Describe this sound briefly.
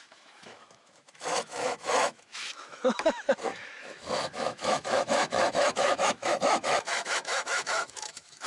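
Handsaw cutting through a wooden roof batten: a few strokes.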